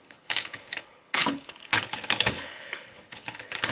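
Hard plastic Lego pieces clicking and clattering as a plastic sword and a brick-built robot figure are handled and set down on a Lego baseplate. A rapid, irregular string of sharp clicks, loudest about half a second and one and a half seconds in.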